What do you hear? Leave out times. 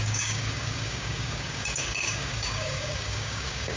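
Vegetables sizzling as they fry in a pot, with a fork clicking and scraping against a plate many times as bean sprouts are pushed off it into the pot.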